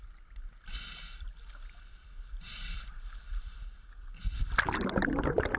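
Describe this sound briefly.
Seawater sloshing around a GoPro HERO 3 Black's waterproof housing as it bobs at the surface.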